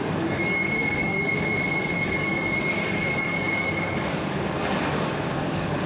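Hartford 2060 vertical machining centre during a tool change: a steady high whine for about three and a half seconds as the spindle head travels upward, over the machine's running hum, then a short hiss a little after four and a half seconds in.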